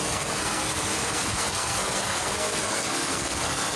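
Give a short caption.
Waterfall pouring into a stone-rimmed plunge pool.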